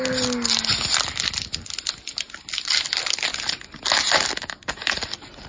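Foil wrapper of a Topps baseball card pack crinkling as it is ripped open, with the loudest tearing bursts about four seconds in, then lighter rustling of the wrapper and cards.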